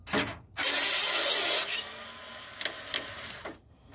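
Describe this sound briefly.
Small cordless electric screwdriver running on screws in the truck's headlight opening, in two short runs.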